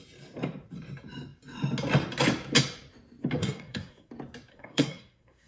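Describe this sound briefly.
Steel dado blades and chippers of a Freud 8-inch dado set clinking and scraping against each other as they are fitted onto a table saw's arbor.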